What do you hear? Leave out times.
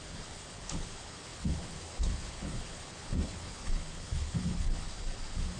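Handling noise: a few sharp clicks and irregular soft low thumps.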